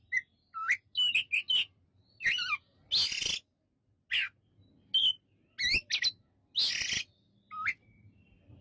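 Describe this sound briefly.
Oriental magpie-robin (kacer) singing loudly in bursts of short, varied phrases: clear whistled slurs mixed with harsh, scratchy notes, with brief pauses between.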